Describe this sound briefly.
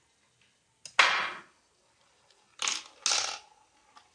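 A marble rattling down a plastic marble run: five short clattering bursts as it drops and hits the pieces.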